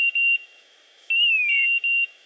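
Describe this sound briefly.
Hunting dog's beeper collar sounding in point mode.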